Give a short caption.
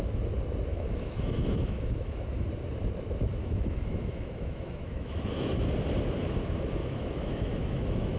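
Airflow buffeting the microphone of a camera on a paraglider in flight.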